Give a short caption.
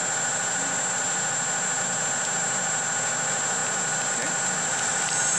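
JF Berns Servo Auto Champ chamfering machine running with a steady motor whine while it chamfers an aluminum hex bar.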